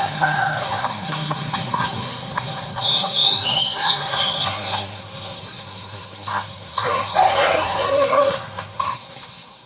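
Chickens clucking and a rooster crowing, with the loudest calls about seven and a half seconds in, over a steady low hum, fading out near the end.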